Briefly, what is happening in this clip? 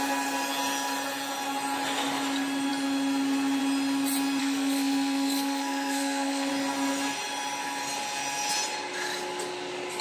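Woodworking machines of a broomstick production line running, with electric motors and cutters shaping wooden sticks. A steady machine hum holds.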